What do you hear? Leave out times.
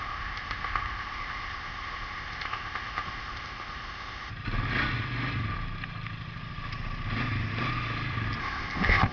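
ATV engine running at a steady low speed on a rough dirt trail, with rattles and clatter from the machine over the bumps.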